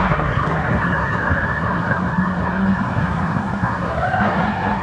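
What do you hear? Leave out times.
An FDNY fire truck's siren wailing.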